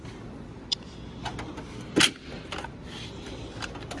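Snap-on Epiq tool box drawers being shut and pulled open on their slides, with light clicks and one sharp knock about two seconds in as a drawer closes.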